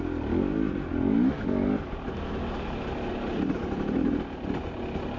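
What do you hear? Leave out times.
Fuel-injected two-stroke enduro motorcycle engine of a 2022 Husqvarna TE250i, ridden on a trail: it revs up and down with the throttle.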